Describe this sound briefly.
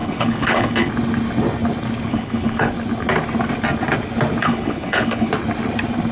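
A wooden spoon knocks and scrapes against a large aluminium cooking pot as whole chickens are lifted and turned in their sauce. There are about a dozen sharp clacks scattered through.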